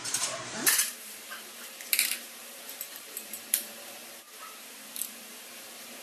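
A few separate sharp taps and clicks: a plastic bowl set down on a tiled counter and a hen's egg cracked and its shell pulled apart over the bowl, with the sharpest click about three and a half seconds in.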